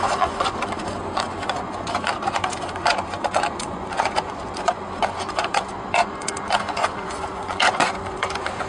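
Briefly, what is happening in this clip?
EPP foam pieces of an RC plane's fuselage creaking and crackling as they are pressed and worked back together by hand.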